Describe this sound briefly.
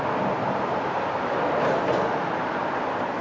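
Steady rushing background noise, with a few sharp clicks and taps from metal brake parts being handled.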